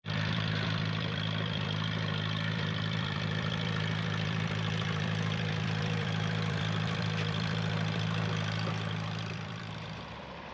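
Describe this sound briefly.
John Deere 2010 tractor engine running steadily at an even pitch while the tractor pulls a hay rake.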